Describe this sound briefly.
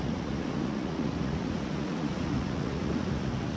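Ocean surf breaking and washing up a sand beach in a steady rush, with wind buffeting the microphone.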